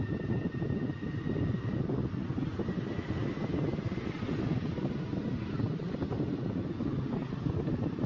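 Wind buffeting a phone's microphone on a moving scooter, a loud, steady, fluttering rush, with the scooter running underneath.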